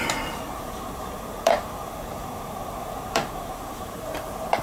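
Sharp clicks from an RS-918 HF SDR transceiver (an mcHF clone) as it is switched on, three of them about one and a half seconds apart, with a couple of fainter ticks between.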